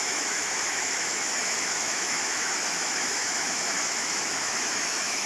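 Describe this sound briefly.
Stream water cascading over rock slabs, a steady rushing.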